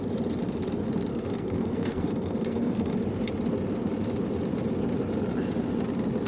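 Jet boat's engine and jet drive running steadily at low speed while the boat is manoeuvred, a loud, even rumble.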